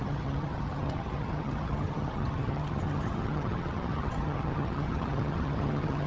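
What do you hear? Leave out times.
Wind buffeting the camera microphone as it moves along with a slow-rolling electric unicycle, over a steady low rumble of tyre and street noise.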